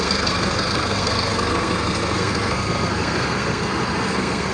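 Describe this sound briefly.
Massey Ferguson 5712 tractor's four-cylinder diesel engine idling steadily.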